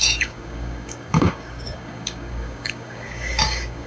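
Eating sounds: light clicks of a utensil against a dish and soft mouth noises while chewing, with one louder knock about one and a half seconds in.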